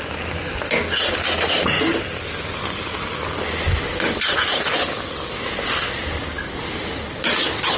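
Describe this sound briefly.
Cooked plov of rice, carrots and lamb being stirred and turned over in a kazan, a utensil scraping through the rice and against the pot wall in three bursts of quick strokes, with a steady low hiss between them.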